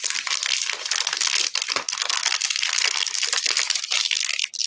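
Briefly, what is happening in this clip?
Thin clear plastic film crinkling as it is peeled off a new stencil and handled.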